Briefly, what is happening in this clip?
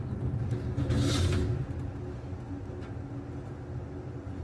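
Amtrak passenger train rolling along the track, heard from inside the rear car.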